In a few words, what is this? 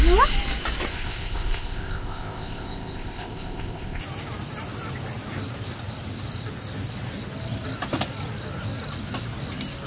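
insects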